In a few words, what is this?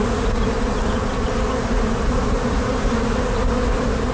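bees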